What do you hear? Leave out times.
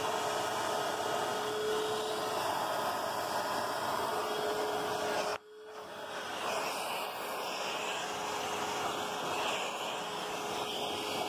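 Vacuum cleaner running steadily while cleaning a car's carpet and interior trim.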